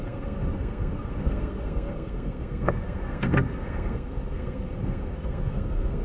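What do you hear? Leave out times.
Vehicle engine running steadily with road and tyre rumble, heard from inside the cabin.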